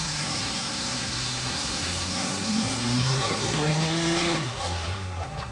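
Flatbed truck's engine revved hard in a power stall, held in gear against the brakes, its pitch climbing steadily for several seconds. About two-thirds of the way through it drops off sharply back toward idle.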